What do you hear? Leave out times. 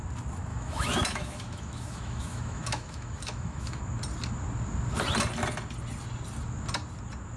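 Recoil starter of a Honda GCV160 engine pulled several times with the choke on. Each pull is a short, sharp crank, and the engine doesn't catch: a no-start that the owner fears comes from stale fuel having fouled the carburetor.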